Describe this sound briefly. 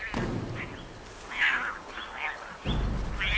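Wildcats scuffling, with harsh, snarling calls in repeated bursts. The mother is driving off her five-month-old kits.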